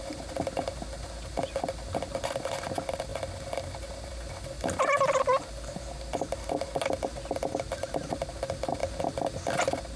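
Light, irregular clicking of a computer mouse, several clicks a second, over a faint steady hum. A brief louder sound comes about four and a half seconds in.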